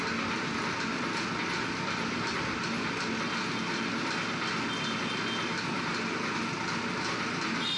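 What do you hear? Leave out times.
Electric-motor-driven screw oil expeller running steadily while pressing oilseed, a loud continuous mechanical grind and rattle.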